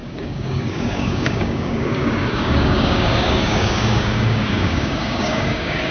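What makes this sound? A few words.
motor vehicle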